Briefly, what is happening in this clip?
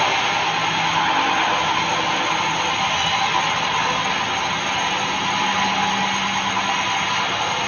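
Large band saw running and cutting through red meranti timber as it is fed past the blade: a steady, hissy machine noise that barely changes in level.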